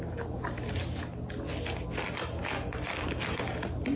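A run of irregular sharp clicks and crackles of a plastic soda bottle being handled, ending as its screw cap is twisted open.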